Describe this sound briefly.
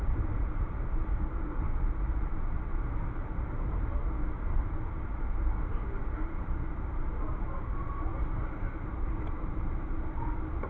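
Amtrak passenger train running at speed, heard from inside the coach: a steady low rumble of the car on the track with a faint hum.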